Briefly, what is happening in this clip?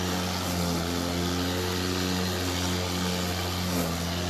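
Ego 56V Select Cut battery-electric mower running under load with its twin premium bagging blades: a steady hum over a rushing noise.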